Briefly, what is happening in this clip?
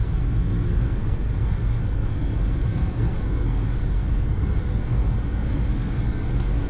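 Jet airliner's cabin noise at the window over the wing while taxiing: a steady low rumble of the engines and air, unchanging in level.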